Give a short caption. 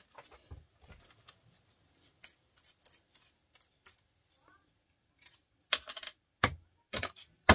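Small plastic-and-metal microwave micro switches being handled, clicking and rattling against each other: a few sharp single clicks.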